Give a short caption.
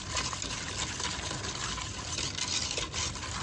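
Wire whisk beating a thick ketchup-based sauce in a stainless steel pot: quick, continuous strokes of wet scraping with the wires rubbing against the metal.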